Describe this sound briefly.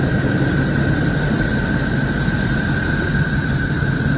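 Space recording made audible, presented as the sound of the planet Neptune.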